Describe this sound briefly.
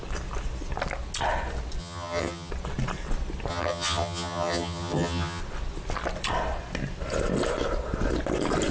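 Close-miked eating sounds: hot spicy beef soup with glass noodles slurped from a spoon, with wet chewing and scattered sharp clicks of the spoon against the bowl.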